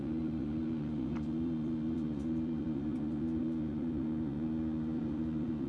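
Steady cabin drone of a Boeing 737-800 in flight: its CFM56-7B turbofan engines and the airflow heard through the fuselage as an even rumble with a steady low hum.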